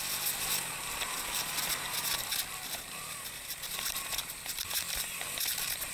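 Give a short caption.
Motorcycle engine running faintly under frequent clicks, knocks and rattles as the bike jolts over a rough dirt and gravel track.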